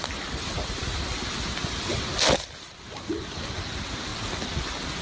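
Hurricane Irma's wind and driving rain: a steady, loud roar of noise. About halfway through there is one sharp, loud burst, followed by a brief dip before the roar comes back.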